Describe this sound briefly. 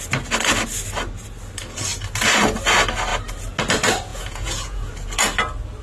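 Short, separate scratching strokes of a pencil drawn across a glazed porcelain tile while marking cut lines.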